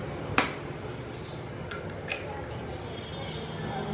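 A fork tapping an eggshell to crack an egg open over a plastic bowl: one sharp click about half a second in, then a couple of lighter clicks around two seconds, over a steady low hum.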